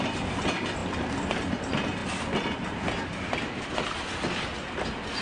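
Passenger coaches rolling past at close range, their steel wheels clacking irregularly over the rail joints over a steady rumble.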